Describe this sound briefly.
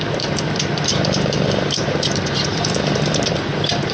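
Soft, steady purring from a Sphynx mother cat nursing her two-week-old kittens, pulsing with each breath, over faint small clicks.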